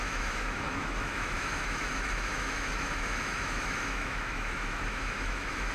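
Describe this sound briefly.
Steady rush of wind over the camera microphone on a moving Honda CBF500 motorcycle, with low buffeting rumble and the bike's engine running faintly underneath.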